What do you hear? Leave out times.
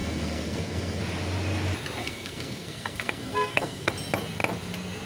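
A steady low traffic rumble.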